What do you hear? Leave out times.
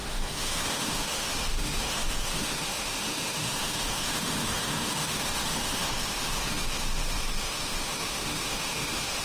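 Cordless drill running steadily to drive a Fleximount GL1 ceiling lift's winch, lowering its wire storage rack.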